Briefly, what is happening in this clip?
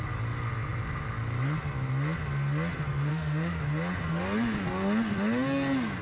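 Polaris two-stroke mountain snowmobile engine revved up and down over and over in short throttle bursts.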